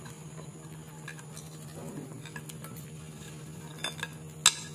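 Silicone spatula working thick cake batter in a mixing bowl, with light clicks as chopped dried fruit and nuts drop in and a sharper click about four and a half seconds in. A steady low hum runs underneath.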